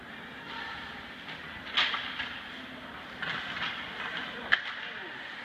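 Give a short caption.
Ice hockey play in an arena: a steady hiss of skates on the ice, broken by several sharp clacks of sticks and puck.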